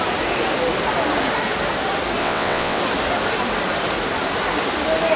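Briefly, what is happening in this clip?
Steady, rushing din of an indoor swimming pool during a race: swimmers splashing along the lanes under a general crowd hubbub.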